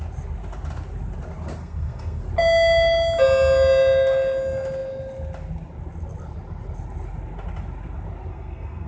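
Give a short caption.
MAN A95 double-deck bus running on the road, heard from the upper deck as a steady low engine and road rumble.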